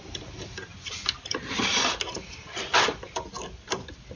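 Light plastic clicks and a brief scrape as the plastic cover strip over the printhead plugs of a Citizen CLE-321 label printer is pressed back into place, with a sharper click about three seconds in.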